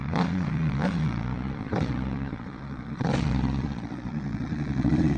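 Triumph Thruxton 1200R's 270-degree-crank parallel twin, breathing through Arrow headers and Remus mufflers, ridden on the road: the engine note rises and falls with the throttle, broken by four sharp cracks, and grows louder near the end as the bike approaches.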